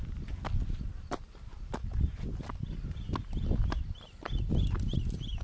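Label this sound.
footsteps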